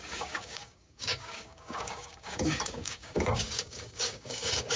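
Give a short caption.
Irregular scraping and rubbing strokes on a BMW E46 exhaust pipe's sleeve joint as old, hardened exhaust paste is scraped off.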